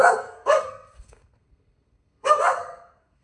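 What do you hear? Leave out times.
Sharp dog barks, about six in short groups with quiet gaps between, from dogs and an Australian magpie mimicking dog barks.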